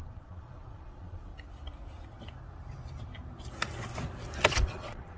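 Small flathead screwdriver prying at a plastic wiring-harness connector on a car's control module, with light ticks and then a cluster of sharp plastic clicks and rattling about three and a half seconds in as the latch is worked, over a low rumble.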